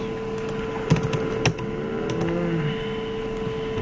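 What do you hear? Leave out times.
Computer keyboard keystrokes and mouse clicks, scattered and irregular, over a steady electrical hum.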